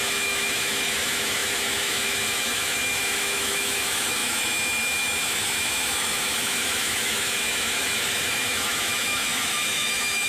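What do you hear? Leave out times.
Builders Automation 5-axis CNC stair router's spindle running and routing a wooden stair board: a steady, loud whine over the rush of cutting and dust extraction.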